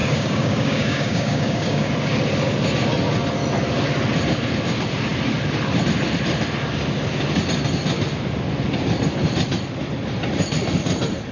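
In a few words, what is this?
freight train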